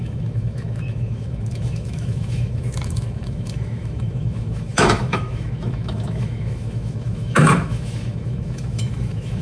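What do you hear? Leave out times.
Relish spooned into a glass canning jar through a stainless steel funnel.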